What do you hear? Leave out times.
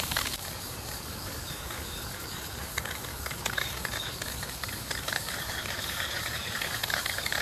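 Aerosol spray-paint can hissing as paint is sprayed onto a mailbox post.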